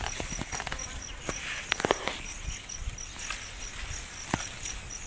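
Insect, cricket-like, chirping at a high pitch in an even repeating rhythm, with scattered light clicks and rustles of footsteps through the watermelon vines.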